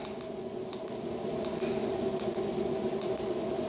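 Light, regular clicks, about three a second, from the controls of a Power-Z KM003C USB-C tester as its menu is scrolled down step by step, over a steady low hum.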